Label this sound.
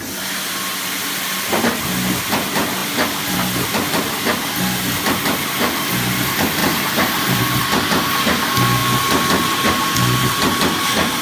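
creasing machine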